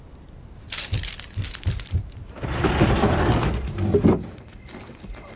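Bamboo-slip scroll being handled: a few soft knocks, then a dry rattling rustle of the slats for about a second, starting about two and a half seconds in.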